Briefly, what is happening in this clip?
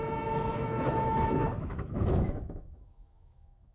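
Kyoto Tozai Line 50-series subway train at a stop.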